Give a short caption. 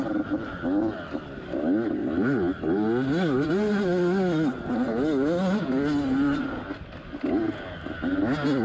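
Yamaha YZ85's two-stroke single-cylinder engine revving up and down continually as the dirt bike is ridden along a rough woods trail. The engine note drops briefly off the throttle a few times.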